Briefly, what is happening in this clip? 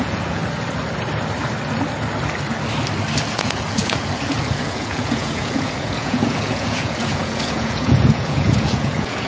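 Steady wind noise on the microphone over the wash of shallow creek water running among rocks.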